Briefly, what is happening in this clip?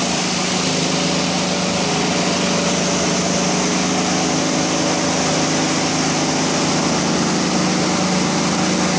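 Plastic crusher (granulator) running on its 37 kW motor: a loud, steady mechanical hum and whir of the motor and cutting rotor.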